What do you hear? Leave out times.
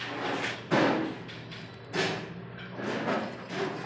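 Small metal clinks, knocks and scrapes from handling a rolling shutter's steel coil spring, a bolt and the steel pipe shaft as the spring is fitted onto the shaft.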